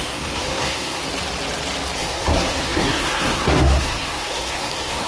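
A pan of potato and carrot stew simmering with a steady bubbling hiss, while a wooden spoon stirs and knocks against the pan a few times, loudest a little past halfway.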